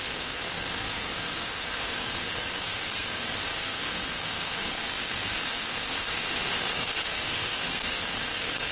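Steady static-like hiss, with one sharp click about two-thirds of the way in and a fainter click shortly after.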